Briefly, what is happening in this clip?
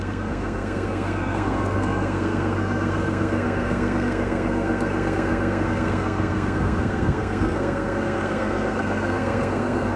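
City street traffic: a steady, even drone of vehicle engines with a low hum.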